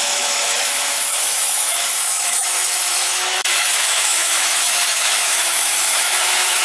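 Evolution R255SMS sliding mitre saw cutting through a length of 4x2 timber: a steady motor whine over the rasp of the blade in the wood, getting louder about halfway through.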